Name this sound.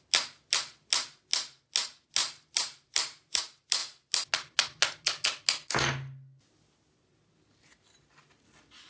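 saw handle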